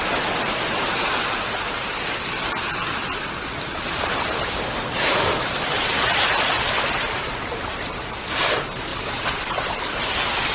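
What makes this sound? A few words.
waves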